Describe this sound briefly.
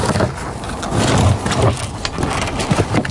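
Irregular knocks, clicks and rubbing from a plate anchor and its rope being handled and lowered over the side of an inflatable rubber boat, with low thuds against the boat's hull.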